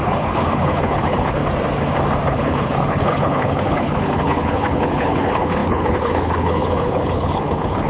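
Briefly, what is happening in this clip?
Heavy diesel earthmoving machine engine running hard, with a steady low drone.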